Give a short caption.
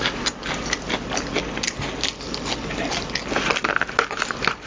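Close-miked crunching and chewing of crispy fried food.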